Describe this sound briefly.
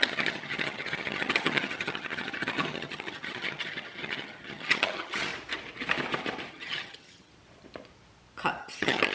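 Flour being scooped out of a paper flour bag and tipped into a glass bowl: crinkling of the paper bag and scraping of the scoop in the flour, in rapid clicky bursts, with two short pauses.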